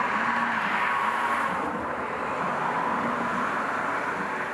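Road traffic on the bridge: steady tyre and engine noise from passing cars, swelling twice and easing off near the end.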